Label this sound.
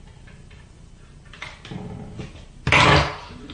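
objects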